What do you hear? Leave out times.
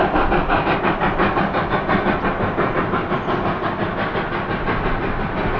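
Three-foot narrow-gauge steam locomotive working hard upgrade: its two cylinders exhaust in a rapid, steady beat of chuffs with steam hiss.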